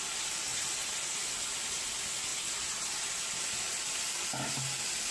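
Steady hiss from a stainless steel pot of salted water heating on a gas burner, not yet at the boil. A short pitched sound comes about four and a half seconds in.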